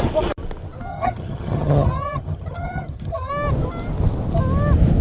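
Canada geese honking: a string of short single honks, one after another, each rising then dropping in pitch, over a low rumble.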